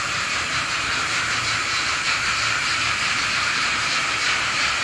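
Sound decoder of an N-scale model of steam locomotive 41 001 playing a steady steam hiss through its small speaker as the model runs.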